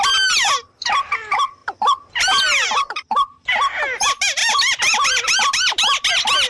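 Lure recording of rice-field waterbirds (rails, crakes and waterhens) calling, used to draw in game birds. Many quick, squeaky, arched notes overlap in a near-continuous chorus, with a couple of short breaks in the first half.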